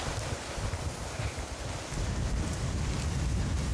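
Wind buffeting the camera microphone: an uneven low rumble that grows stronger about halfway through.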